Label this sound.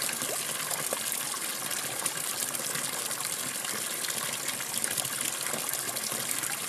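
pouring water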